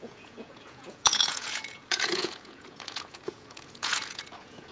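Ladlefuls of cooked river snails clattering into a ceramic bowl, the shells clinking against each other, the metal ladle and the bowl in a few short bursts, the sharpest about a second in.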